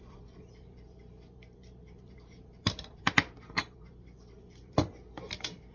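Sharp clicks and knocks from things being handled at a kitchen counter. Four come within about a second, starting about halfway through, and three more follow near the end.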